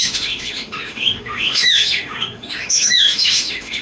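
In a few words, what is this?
budgie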